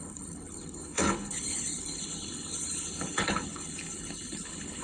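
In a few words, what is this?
frying pan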